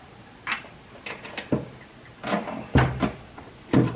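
Metallic clunks and clicks of an RCBS Rock Chucker IV single-stage reloading press being worked, with brass cartridges clicking against the loading block as they are handled. The two loudest knocks come near the end, about a second apart.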